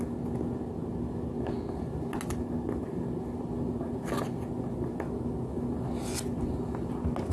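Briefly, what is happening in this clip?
Small scattered clicks, ticks and scrapes of a plastic pry tool working along the glued seam of a Sony WF-1000XM4 earbud's plastic shell as the adhesive gives way.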